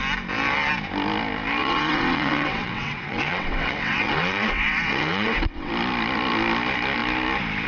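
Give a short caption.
Motocross bike's engine heard from the rider's helmet camera while racing, revving up and dropping again and again as the rider works the throttle and shifts. There are a couple of sharp knocks along the way.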